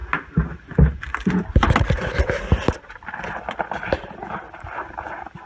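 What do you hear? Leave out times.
Footsteps of a person and a booted dog going down snowy wooden deck stairs.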